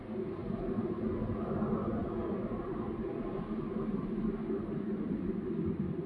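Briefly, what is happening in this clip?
Steady road and engine noise heard from inside a car moving through city traffic.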